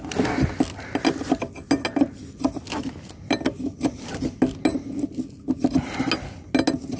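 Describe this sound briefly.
Hand tools and metal parts clinking and tapping irregularly during work on a trailer's disc brake, over a steady low hum.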